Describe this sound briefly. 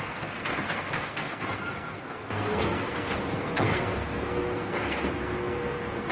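Mine train car running through a tunnel.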